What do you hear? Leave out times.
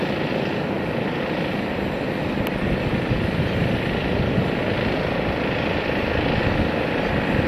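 Airbus A321-231's two IAE V2500 turbofan engines, heard from the ground as the jet climbs away after takeoff: a steady, even rumble with faint steady tones in it.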